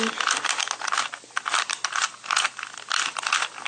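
Plastic 2x2 Rubik's cube being turned quickly by hand, its right and top layers clicking and clacking several times a second in an uneven run. The moves are a repeated right-face/top-face sequence that brings the cube back to solved.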